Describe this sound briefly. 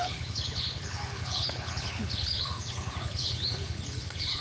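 Many birds chirping steadily in the background, with a few lower falling calls among them, over a low steady hum.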